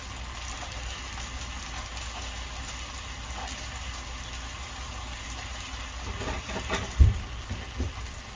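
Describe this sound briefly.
Beef steaks and vegetables sizzling on a grill pan, a steady hiss.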